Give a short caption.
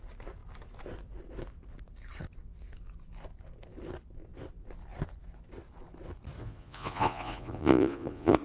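Close-up crunching and chewing of crushed ice in the mouth, a steady run of crisp bites.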